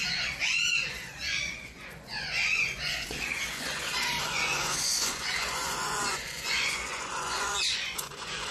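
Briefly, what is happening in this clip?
Baby parrot chicks begging with short, repeated squawking calls while being hand-fed formula from a syringe.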